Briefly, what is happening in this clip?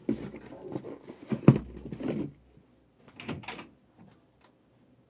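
A trading-card box and its packaging being handled and opened on a table: rustling and scraping of cardboard and wrap, with a few dull thuds.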